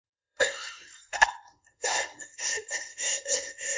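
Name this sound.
laughter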